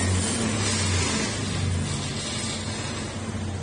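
Honda Beat FI scooter's small single-cylinder fuel-injected engine running steadily at a high idle, swelling slightly a few times. It runs smoothly without stalling now that a new throttle position sensor is fitted.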